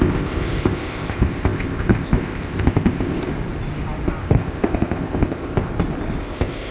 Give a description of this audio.
Traffic Sound, Walking towards market orientation, Fireworks sound, Traditional temple festivals, Sony PCM D50+ Soundman OKM II